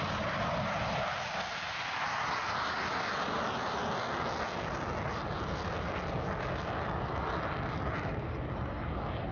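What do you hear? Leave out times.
Dassault Rafale fighter's twin M88 jet engines at high thrust as it takes off and climbs away.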